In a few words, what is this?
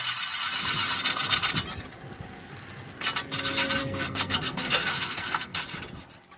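wire brush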